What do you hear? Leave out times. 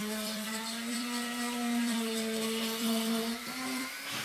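Parkside PFBS 160 B2 rotary multi-tool running with a sandpaper attachment, sanding.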